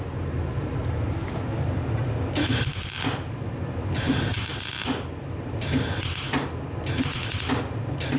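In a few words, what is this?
MIG welder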